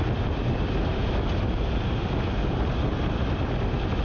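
A fishing trawler's engine running steadily: a loud, constant drone.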